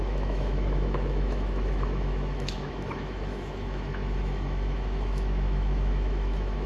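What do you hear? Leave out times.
Rice boiling in water in a stainless steel stockpot, being stirred with a long metal ladle that clicks sharply against the pot a few times. Under it runs a steady low hum from the induction cooktop. The rice is being parboiled for dum biryani.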